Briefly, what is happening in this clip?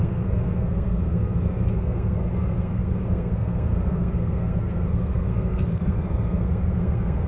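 Steady low hum in the car's cabin.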